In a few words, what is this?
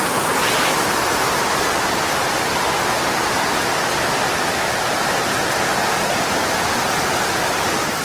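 river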